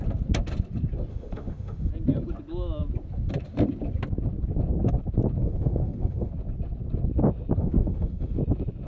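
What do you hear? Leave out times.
Wind buffeting the microphone on a small open boat, a steady low rumble, with scattered knocks and clatter from the boat and gear.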